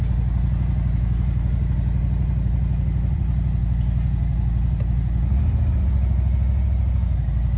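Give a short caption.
Harley-Davidson V-twin motorcycle engine idling loudly and steadily just after being started.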